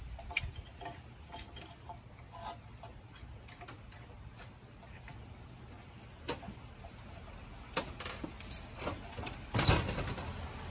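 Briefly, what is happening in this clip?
Scattered metallic clicks and clinks as a ratchet wrench and brake parts are worked on a car's rear disc brake caliper.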